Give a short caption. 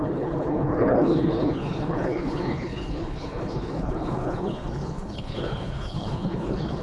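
Outdoor ambience of birds chirping and singing in short, scattered calls over a steady low background noise.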